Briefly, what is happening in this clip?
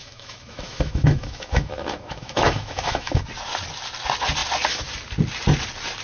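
Cardboard puck box being opened by hand and its white paper wrapping torn and crumpled, with a few sharp knocks as the box is handled.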